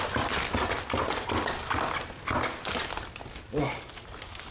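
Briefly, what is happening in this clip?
Fiskars craft scissors cutting through a shrink-wrapped cardboard box: a run of irregular crunching snips as the blades bite the corrugated board, with crinkling of the plastic wrap as the box is handled.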